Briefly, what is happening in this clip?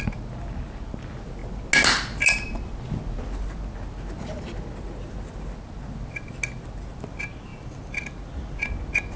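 Handheld stapler squeezed shut to drive a staple through a vacuum-cleaner-bag mask and rubber-band strap.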